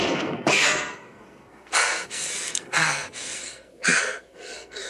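A man gasping and breathing hard in a string of short, uneven breaths, after two sudden loud sounds at the very start.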